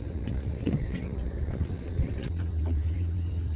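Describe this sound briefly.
Insects chirping in a steady, high-pitched trill in the summer evening.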